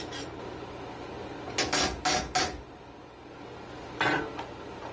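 Metal spoon clinking and knocking against a stainless steel sauté pan: light clicks at first, then four sharp knocks in quick succession about two seconds in, and one more near the end.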